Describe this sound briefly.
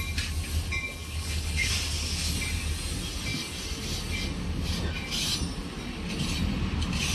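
Amtrak passenger train rolling into the station behind cab car 90251.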